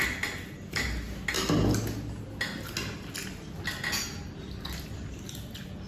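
People eating with their hands from plates: scattered soft clicks and taps of fingers, food and jewellery against the plates, with chewing, and a soft thump a little under one and a half seconds in.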